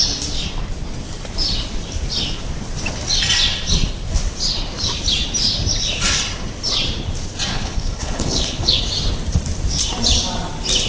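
Small birds chirping: many short, high, falling chirps in quick irregular clusters, over a low rumble.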